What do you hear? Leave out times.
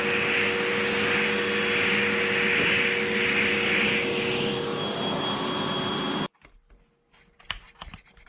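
Hoover WindTunnel upright vacuum cleaner running with a steady motor whine.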